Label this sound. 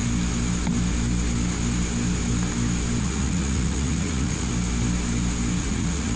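hum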